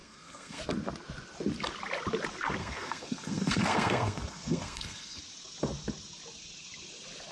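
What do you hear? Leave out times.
Kayak paddling: the paddle blades dip and splash in the water, with dripping and now and then a sharp knock.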